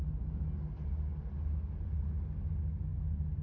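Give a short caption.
Boat engine running steadily: a low drone with a faint higher hum above it.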